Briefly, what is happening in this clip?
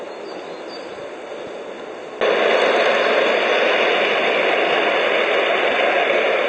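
Ride-on 5-inch gauge garden railway train running past, a steady rumble of its wheels on the rails.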